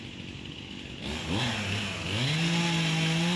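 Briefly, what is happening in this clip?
Two-stroke chainsaw revving briefly.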